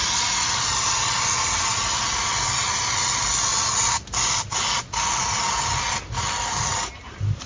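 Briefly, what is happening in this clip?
Aerosol spray can hissing in long bursts with several brief breaks.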